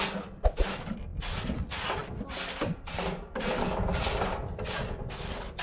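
Wood being cut with a hand saw in steady back-and-forth strokes, about two a second.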